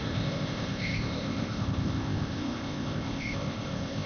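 Komo VR512 Mach 1 SHO CNC router running: a steady rushing machine noise over a low hum, with two brief high chirps about two seconds apart.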